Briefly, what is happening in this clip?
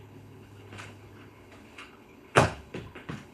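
Aquarium hang-on-back filter trickling water back into the tank, with a faint steady hum. A few short sudden thumps break in.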